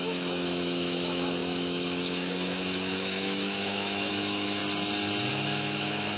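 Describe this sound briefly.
Portable fire-fighting pump's petrol engine running at high speed.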